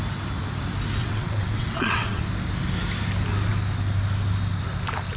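Fishing reel being cranked steadily, a low whir, as a small chain pickerel is reeled in toward the kayak.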